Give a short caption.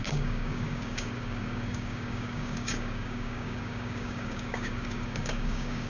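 Trading cards and card packs being handled on a table.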